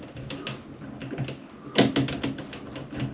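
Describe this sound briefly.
A run of small irregular clicks and taps.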